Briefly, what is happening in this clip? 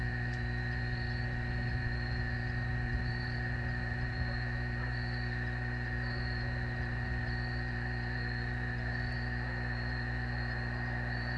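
Steady electrical hum and buzz from the nest camera's audio feed.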